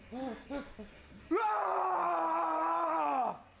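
A man's voice: two short vocal sounds, then a loud, long yell held at a steady pitch for about two seconds. It is an outburst of emotion and exertion right after a heavy bench-press set.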